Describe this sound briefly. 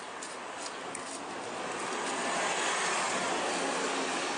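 A car passing on the street.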